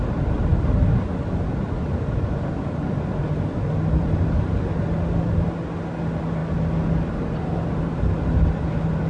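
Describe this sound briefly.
Steady low rumble of outdoor background noise.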